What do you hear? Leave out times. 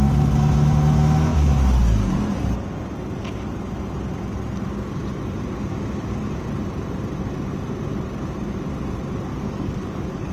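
Car engine running on compressed natural gas from a newly installed CNG conversion kit.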